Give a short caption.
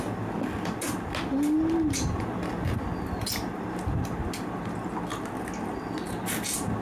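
People eating rice, lentil dal and goat meat without talking: scattered sharp clicks and soft squishy chewing and mouth sounds at irregular intervals.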